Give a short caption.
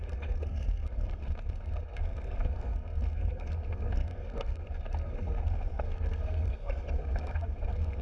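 Wind buffeting a handlebar-mounted camera's microphone on a cyclocross bike ridden over wet grass, with a steady low rumble and frequent small clicks and rattles from the bike over rough ground.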